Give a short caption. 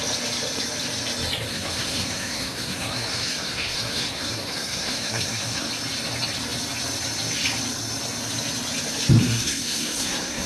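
Tap water running steadily into a bathtub.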